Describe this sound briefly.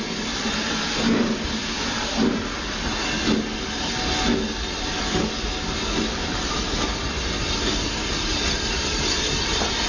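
Steam locomotive departing.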